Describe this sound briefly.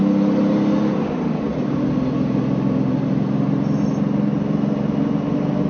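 Diesel lorry engine running steadily while the truck drives, heard from inside the cab.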